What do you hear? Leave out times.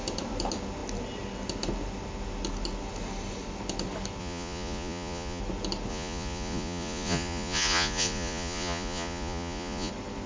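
Scattered clicks of a computer mouse and keyboard, singly and in pairs.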